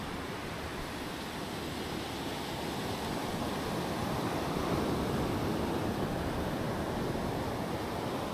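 Ocean surf breaking and washing up a sandy beach, a steady rush that swells in the middle and eases off near the end.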